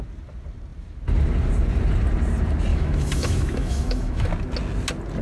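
Car cabin with a low engine and road hum, then about a second and a half in a sudden jump to much louder road and outside noise as a power window opens. A few sharp clicks come near the end.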